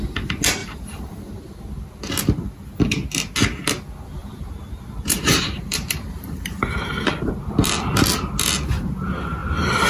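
Plastic building bricks (Lego-compatible clone bricks) being handled and pressed together: a run of sharp clicks, the loudest about half a second in, with spells of rustling later on.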